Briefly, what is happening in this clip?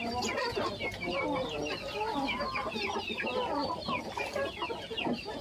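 A flock of kampung chickens clucking and calling continuously, many birds at once, with a few sharp knocks mixed in.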